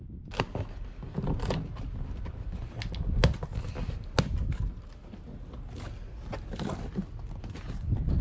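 Cardboard boxes being handled and opened by hand: rustling and scraping of the cardboard flaps, with many sharp knocks and taps throughout and a low rumble beneath.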